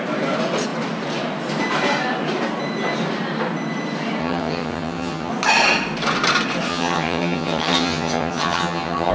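Steady din of a busy commercial kitchen during service, with faint voices in the background. About five and a half seconds in come several sharp clinks of china and metal utensils.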